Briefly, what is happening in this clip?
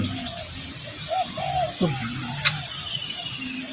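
Outdoor dawn chorus: a steady high-pitched insect trill, with many short bird calls repeating over it and a few faint clicks.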